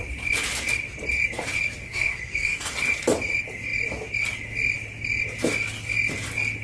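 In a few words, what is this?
insect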